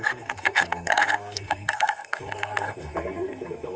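Indistinct talking close to the microphone, with a rapid run of sharp clicks and knocks over the first three seconds as the camera is swung about and handled.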